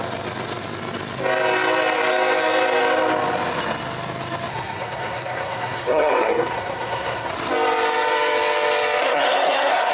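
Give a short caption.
CSX freight locomotive's multi-chime air horn sounding a series of about seven long and short blasts as the loaded coal train approaches.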